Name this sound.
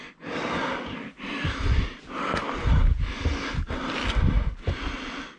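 breathing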